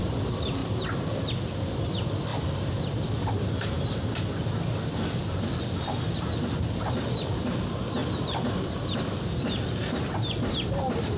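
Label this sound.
rooster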